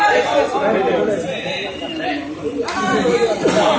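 Indistinct chatter of several men's voices talking and calling at once, with a single sharp knock a little under three seconds in.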